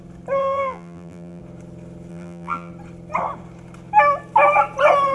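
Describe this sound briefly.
A pack of beagles baying.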